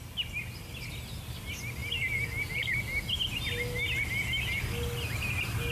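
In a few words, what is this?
birds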